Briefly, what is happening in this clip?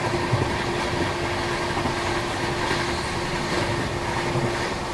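Deccan Express passenger train running along the track, heard from inside a coach: a steady rumble with a constant hum and occasional faint rail clicks.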